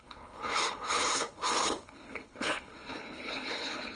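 A person eating rice topped with raw egg and mentaiko nametake from a bowl held at the mouth, shovelling it in with chopsticks. A few short noisy slurps come in the first three seconds, followed by softer chewing.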